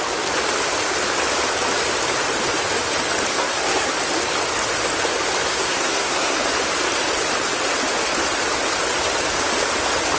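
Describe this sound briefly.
Stream water flowing in a steady, unbroken rush.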